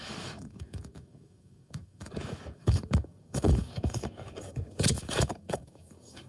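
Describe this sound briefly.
Handling noise from a handheld camera being moved about: scattered knocks, scrapes and rustles.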